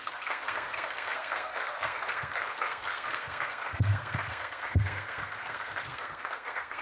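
Audience applauding, the clapping thinning out near the end. Two loud, low thumps come about three and a half and four and a half seconds in.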